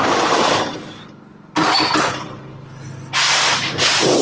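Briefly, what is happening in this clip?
Sheet aluminum trim coil being worked on a sheet-metal brake: a few sharp clanks.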